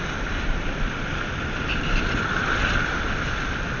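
Steady rush of water along the hull of a sportfishing boat moving slowly ahead in gear, with a low engine rumble and wind on the microphone. The boat is being bumped forward to push water through a released marlin's gills.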